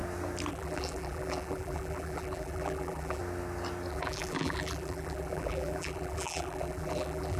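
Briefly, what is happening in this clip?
Close-miked mouth sounds of eating rice and squid by hand.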